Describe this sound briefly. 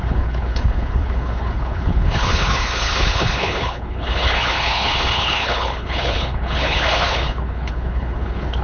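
Milwaukee battery-powered chainsaw cutting wood in several bursts. Its electric motor whine rises and dips in pitch through each cut.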